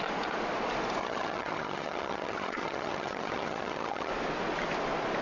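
Steady rush of river water, with a few short splashes from a hooked spring Chinook salmon thrashing at the surface near the bank: a cluster in the first half-second and one more near the middle.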